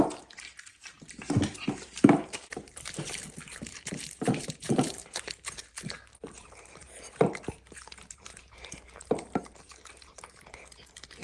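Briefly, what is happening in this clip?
Mini dachshunds eating a raw meal of ground quail: irregular wet chewing with sharp clicks and knocks.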